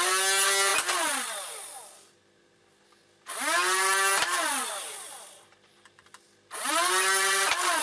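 Dart Zone Thunderbolt flywheel blaster fired three times. Each time the battery-driven flywheels spin up with a rising whine, a sharp click comes as a dart is pushed through, and the whine falls away as the flywheels spin down.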